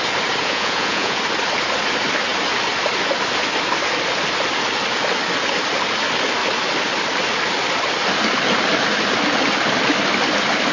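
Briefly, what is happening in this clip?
Steady rushing of running water.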